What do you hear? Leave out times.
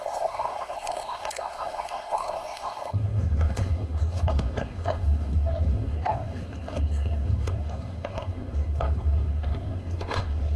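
Scattered clicks and taps from cables and plugs being handled and RCA connectors pushed into a small cardboard-cased amplifier.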